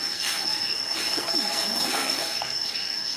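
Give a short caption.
Outdoor natural ambience.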